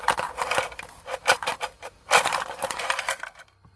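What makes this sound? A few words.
handling noise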